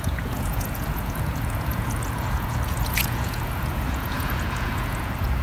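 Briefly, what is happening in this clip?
Shallow river water lapping and sloshing around a large mulloway held at the surface for release, over a steady low rumble, with a few faint clicks.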